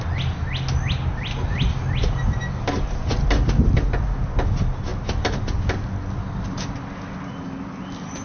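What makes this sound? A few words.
songbird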